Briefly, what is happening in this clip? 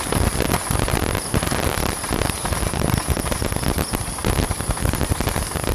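Bicycle rattling and its tyres rolling over a rough, uneven path.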